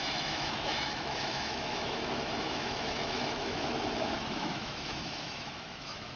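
Fire hose nozzle spraying a stream of water onto a burned-out pickup truck, a steady hiss of spray and steam that eases off a little near the end.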